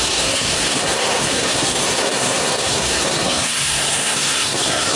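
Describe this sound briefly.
Handheld angle grinder with a cut-off wheel cutting through a steel knife blank, a steady loud grinding.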